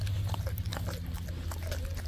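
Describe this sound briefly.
A dog chewing and gnawing raw meat (a raw lamb shank and ground beef), with many short, sharp clicks of teeth scattered throughout.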